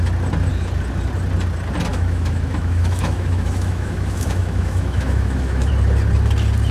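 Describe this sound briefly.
Land Rover safari vehicle's engine idling, a steady low rumble, with a few faint clicks.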